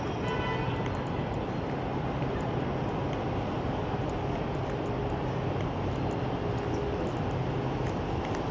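Steady city street traffic on wet pavement: a continuous wash of vehicles and tyres passing, with a brief faint tone about half a second in.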